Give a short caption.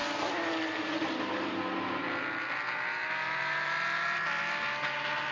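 Several GT race cars pass one after another, their engines revving hard through gear changes.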